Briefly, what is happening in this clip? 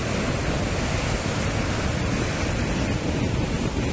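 Rough Black Sea surf breaking and churning over shoreline rocks below a cliff, a steady rushing wash, with wind buffeting the microphone.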